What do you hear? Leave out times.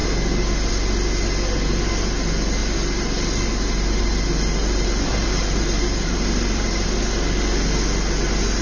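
Airbus AS365 Dauphin twin-turbine helicopter running on the pad with its main rotor turning: a loud, steady rotor and turbine noise.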